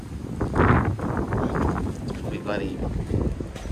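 Wind rumbling and buffeting on the microphone, with short bits of indistinct talk about one and three seconds in.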